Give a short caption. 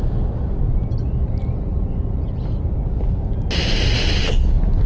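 Wind rumbling on the microphone.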